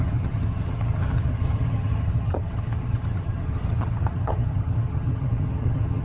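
Chevrolet Silverado pickup's engine idling steadily after a cold remote start, a constant low rumble. Two short sharp clicks come through about two and a half and four and a half seconds in.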